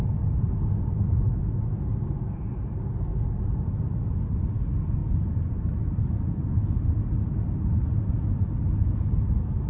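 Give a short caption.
Steady low rumble of a car's road and tyre noise heard from inside the cabin, cruising at about 40 mph.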